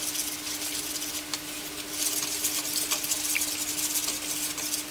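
Wire whisk beating a thin batter in an aluminium bowl: faint wet patter and many small clicks of the wires in the liquid, with a steady low hum underneath.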